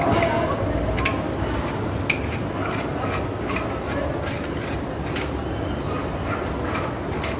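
Small screwdriver clicking and scraping against a ceiling-fan lamp socket while a small part is pried loose from inside it: a few faint, scattered clicks, the strongest about five seconds in.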